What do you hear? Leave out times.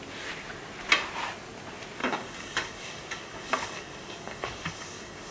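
Firewood crackling and popping inside a closed wood-burning stove.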